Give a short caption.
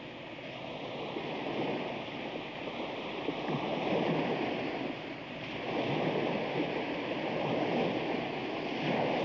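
Ocean surf.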